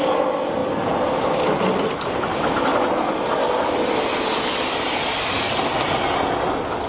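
Semi-trailer rolling slowly past over broken, potholed pavement: steady heavy rolling rattle and tyre noise, with a thin steady squeal that fades out a little past halfway.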